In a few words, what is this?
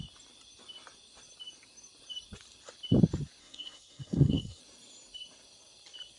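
insect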